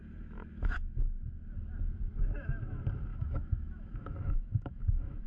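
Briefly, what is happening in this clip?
Motorcycle engine running under a loud, uneven low rumble of wind and handling noise on a helmet-mounted camera microphone, with a few sharp knocks.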